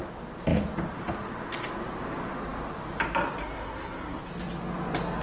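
Metal clunks and clicks from a reloading press as its ram and shell holder are worked up and down. There are a few separate knocks in the first second or so, a quick pair near the middle and one more near the end.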